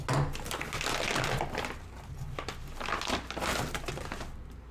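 Filament packaging crinkling and rustling in two long stretches as a spool of PLA filament is unwrapped by hand.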